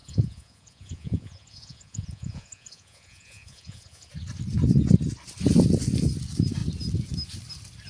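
Footsteps of someone walking across dry grass: low thuds about once a second, then a denser stretch of rumbling and handling noise.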